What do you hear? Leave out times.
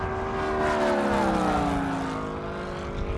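Home-built 220 cc four-cylinder four-stroke V4 engine of a large radio-controlled model plane, driving a three-blade propeller in flight. Its steady note grows louder as the plane passes.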